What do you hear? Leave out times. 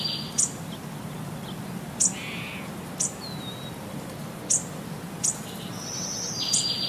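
Birdsong on a repeating loop.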